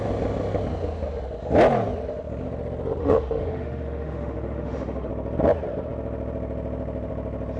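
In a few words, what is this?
motorcycle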